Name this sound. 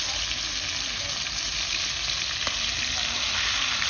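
frying chicken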